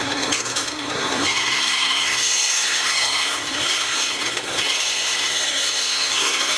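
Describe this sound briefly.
Skil benchtop band saw running and cutting small scraps of model girder: a steady motor and blade whine over the hiss of the cut.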